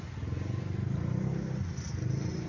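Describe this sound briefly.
Motorcycle and car engines running in slow traffic: a steady low engine drone.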